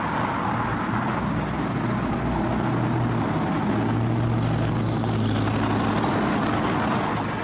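Street traffic: the engine and tyre noise of motor vehicles close by, loud and steady.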